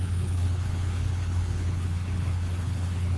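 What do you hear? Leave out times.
A steady low hum.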